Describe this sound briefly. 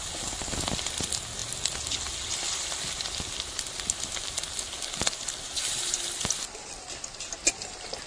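Hot oil sizzling and crackling in a steel kadai as spice-coated rohu fish pieces deep-fry.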